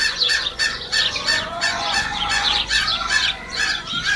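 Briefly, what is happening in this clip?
Indian Runner ducks calling and quacking.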